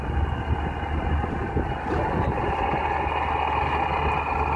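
Rescue boat's engine running steadily, a constant even engine noise with no change in speed.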